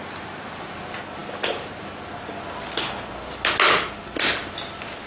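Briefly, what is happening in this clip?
Hands handling a Tonfly camera converter helmet: hard plastic clicks and knocks as the camera mount ring on its shell is fitted and the helmet is turned over. The clicks are scattered and single.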